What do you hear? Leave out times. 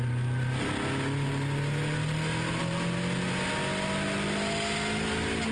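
Ford Duratec ST170 four-cylinder engine of a Striker racing car under hard acceleration, heard from the open cockpit with wind rush.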